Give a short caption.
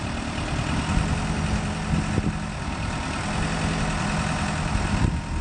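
Case 580 Super M backhoe's 3.9-litre four-cylinder turbo diesel engine running, its level rising and falling.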